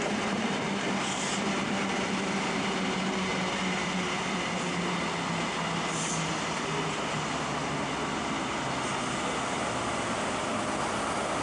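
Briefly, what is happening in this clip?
CrossCountry HST (InterCity 125) slowing to a stop at a platform: the coaches' wheels running over the rails.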